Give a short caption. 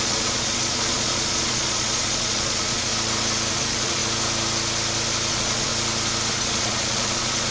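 Homemade band sawmill cutting through a 13-inch oak log: its small single-cylinder gasoline engine runs steadily under load while the band blade saws through the wood with a strong, even hiss.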